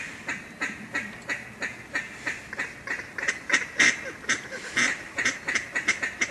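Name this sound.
duck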